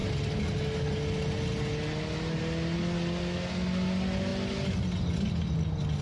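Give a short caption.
Race car engine running hard at speed, its pitch climbing slowly as the car accelerates.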